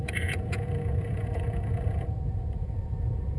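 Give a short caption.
Wind buffeting the microphone of a GoPro Hero camera riding on a high-altitude balloon payload: a steady low rumble.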